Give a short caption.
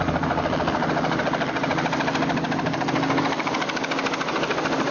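Light two-bladed helicopter running, its rotor blades beating rapidly and steadily over the drone of its engine.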